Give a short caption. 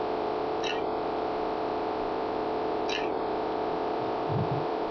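Steady electrical hum made of several fixed tones.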